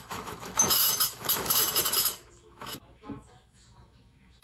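Cream-filled cereal pieces poured from the bag into a ceramic bowl, a dry rattling patter lasting about a second and a half. A second burst of clatter starts just before the end.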